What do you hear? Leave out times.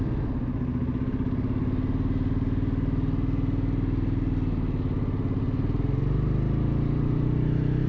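ATV engine running while being ridden.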